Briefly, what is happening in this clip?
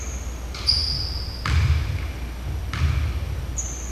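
Basketball dribbled on a hardwood gym floor.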